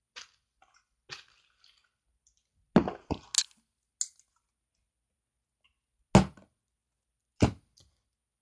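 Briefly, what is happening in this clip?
Plastic toys and containers being handled and set down on a hard plastic surface close to the microphone: scattered clicks and sharp knocks.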